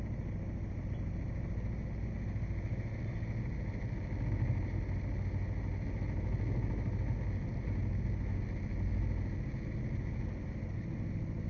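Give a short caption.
Motorboat engine running steadily, a constant low hum.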